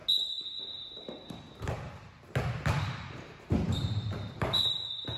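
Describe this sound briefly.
Basketballs bouncing on a gym floor: sharp, irregular thuds, about seven in all.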